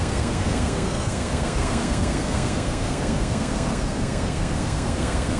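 Heavy surf breaking on the beach, a steady rush of waves with wind rumbling on the microphone.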